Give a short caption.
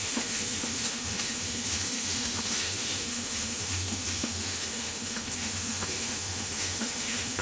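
Sliced meat and vegetables sizzling steadily as they stir-fry in a nonstick wok, with a wooden spatula scraping and stirring through them and tapping the pan sharply a few times.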